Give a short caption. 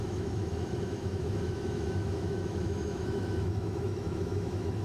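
Steady cockpit noise of an Airbus A320 full flight simulator on approach: a loud, even, low engine-and-airflow drone with faint high whining tones over it.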